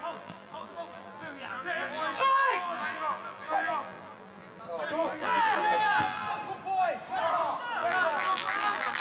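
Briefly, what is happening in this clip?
Players' and onlookers' voices shouting and calling across an outdoor football pitch, with occasional sharp thuds of the ball being kicked.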